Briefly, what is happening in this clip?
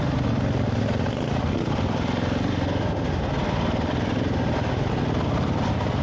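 2023 Husqvarna 701's single-cylinder engine running as the bike is ridden along a dirt trail, its pitch rising and falling with the throttle.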